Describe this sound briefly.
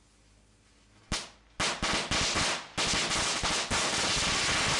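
Small crackling ground firecracker going off: a single sharp bang.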